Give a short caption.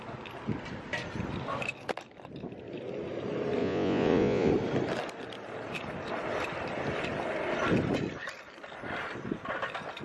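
Handling noise from a camera carried against the body while walking: the microphone rubs and bumps on clothing and hair with many scrapes and knocks.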